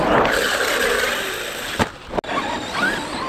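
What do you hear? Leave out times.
Electric RC trucks running hard, their motors whining up and down in pitch with the throttle, over and over.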